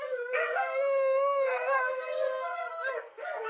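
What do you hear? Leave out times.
A German Shepherd and a Siberian Husky howling together, loud long howls that waver and bend in pitch and overlap one another, with only brief breaks for breath.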